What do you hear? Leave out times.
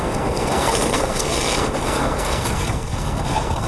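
Steady wind rumble buffeting the microphone with surf noise behind it, and a few light clicks and scrapes as a roll-up vinyl fish-measuring board is laid out on wet sand and a redfish set on it.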